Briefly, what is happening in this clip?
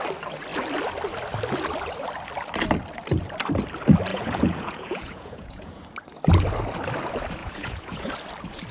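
Kayak paddling on calm water: the paddle blades dip, pull and splash in a steady run of strokes, with water dripping between them.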